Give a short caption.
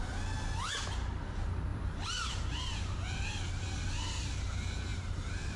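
FPV racing drone's motors buzzing in flight.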